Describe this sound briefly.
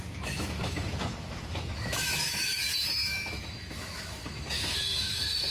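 Loaded freight hopper cars rolling past with a steady low rumble.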